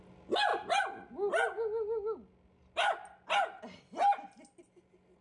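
Small dog barking back at its owner: two sharp barks, a drawn-out wavering whine, then three more barks, the last the loudest.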